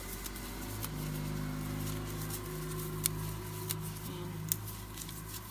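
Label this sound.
motor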